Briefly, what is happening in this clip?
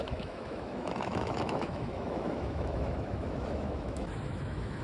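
Outdoor street ambience: wind noise on the microphone over the steady sound of road traffic.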